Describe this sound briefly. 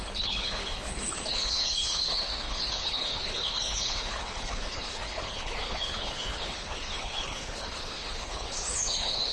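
Small birds chirping in the background.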